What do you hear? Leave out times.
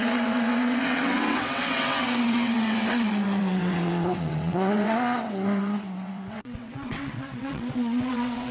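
Naturally aspirated four-cylinder F2000 rally car engine at full throttle on a tarmac stage, held high in the revs with gear changes.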